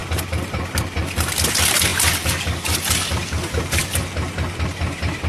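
Fishing boat's engine idling with a fast, even low thumping beat.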